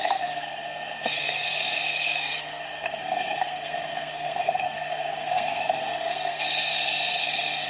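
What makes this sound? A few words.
scuba regulator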